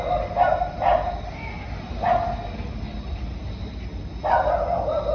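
A dog barking several times. The last call, near the end, is longer and falls in pitch.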